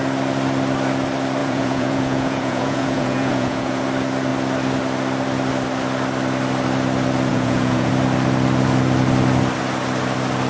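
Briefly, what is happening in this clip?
Tow boat's engine running steadily at towing speed.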